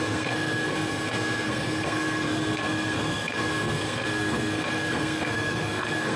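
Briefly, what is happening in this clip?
Small irregular metallic clicks and ticks of tweezers working pins out of a pin-tumbler lock cylinder as it is reverse-gutted, over a steady background hum.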